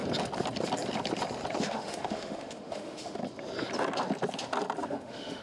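Footsteps crunching on dry dirt, with gear and rifle gear rattling, as a player moves on foot. The noise eases off near the end.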